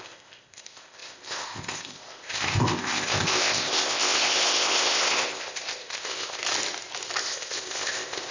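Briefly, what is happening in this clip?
Foil-lined ice cream bar wrappers crinkling and tearing as they are peeled open by hand.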